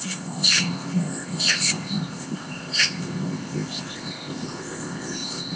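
Garden birds calling: three short, sharp chirps about a second apart in the first three seconds, then fainter high chirps, over a steady low background rumble.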